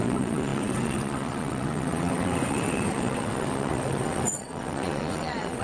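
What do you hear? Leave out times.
Corvette V8 engines running at low speed as a line of cars passes one after another.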